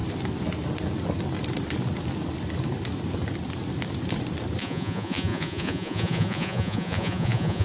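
Glowing embers in a stove's firebox crackling faintly: scattered sharp ticks and pops, the loudest about midway, over a low steady rumble.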